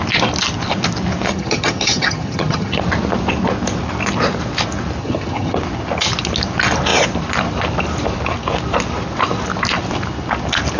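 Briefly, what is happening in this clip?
Close-miked mouth sounds of a person eating beef stew and rice by hand: chewing and lip-smacking, with many sharp wet clicks at irregular intervals.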